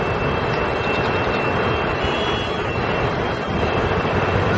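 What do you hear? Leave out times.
Steady rumble of a train at the station.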